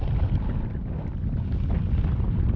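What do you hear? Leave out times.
Wind rushing over the microphone of a snowboarder's camera while riding downhill, with the board scraping over snow; it grows louder as the rider picks up speed.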